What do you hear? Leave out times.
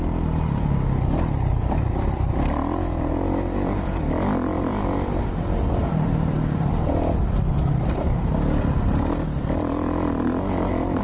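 Dirt bike engine heard close up from the bike, revving up and falling off again and again as it is ridden hard round a dirt track.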